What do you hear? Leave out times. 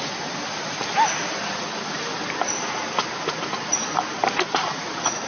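Forest insects keeping up a steady high-pitched drone.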